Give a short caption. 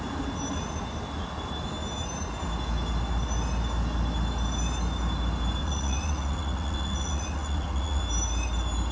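CSX freight train's diesel locomotive moving slowly past.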